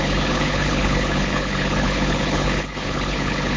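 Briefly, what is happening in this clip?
Kubota B2601 compact tractor's three-cylinder diesel engine idling steadily.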